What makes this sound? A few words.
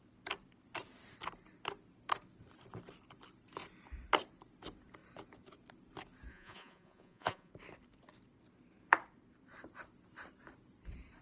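slime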